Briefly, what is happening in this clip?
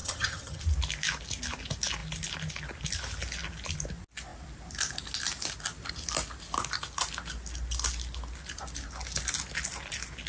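A Bichon Frise chewing raw napa cabbage, many crisp crunches in quick clusters as he bites through the leaf.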